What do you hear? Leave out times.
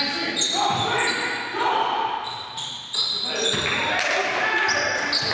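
Live game sound of indoor basketball: the ball bouncing on a hardwood gym floor amid players' shouts and calls, echoing in a large gym.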